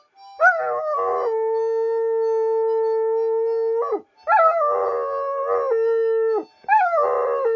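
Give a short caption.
A dog howling: about nine long, held howls one after another, each ending in a falling pitch, the later ones shorter.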